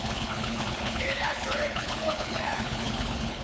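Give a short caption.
Freshly installed BluePrint 306 small-block Ford V8 with a Holley carburetor, idling steadily shortly after being started.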